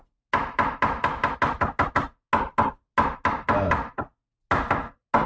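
Cleaver dicing mushrooms on a wooden cutting board: quick runs of sharp knocks as the blade strikes the board, several a second, broken by short pauses.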